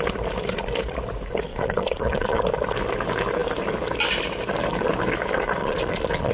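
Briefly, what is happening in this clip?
Gulai curry sauce bubbling steadily in a pot around a whole chicken, with scattered light clicks and scrapes of a cooking utensil against the pot.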